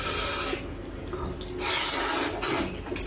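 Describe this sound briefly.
A person eating close to the microphone: khanom jin rice noodles and salad sucked in with two long slurps and chewed, among small wet mouth clicks.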